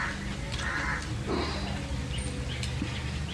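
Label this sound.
crow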